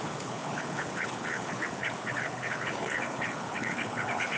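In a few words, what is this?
duck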